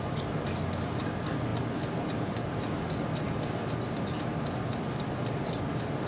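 Turbo convection oven running with a steady fan whir, over which pork chop fat sizzles and spits in quick, sharp little ticks and pops, about four a second.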